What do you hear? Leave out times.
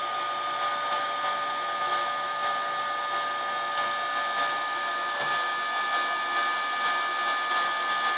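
Homebuilt CNC router raster-cutting a wooden sign with a V bit: the router motor runs steadily, and a whining tone steps down and back up several times as the machine works.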